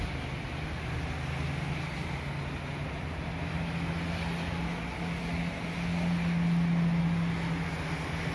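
A low, steady motor hum that swells about five and a half seconds in, over a hiss of wind and street noise.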